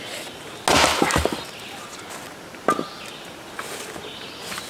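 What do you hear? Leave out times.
Firewood being split by hand with an axe.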